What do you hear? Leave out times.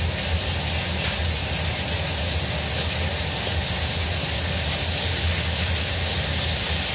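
Tofu and fish frying in a wok over a gas burner.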